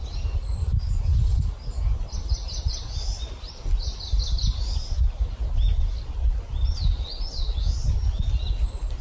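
Wind buffeting the microphone in uneven gusts, with small songbirds singing above it. There is a quick run of high repeated notes about two and a half to four and a half seconds in, and swooping up-and-down notes later on.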